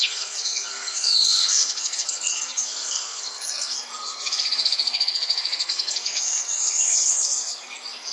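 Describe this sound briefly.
Birdsong.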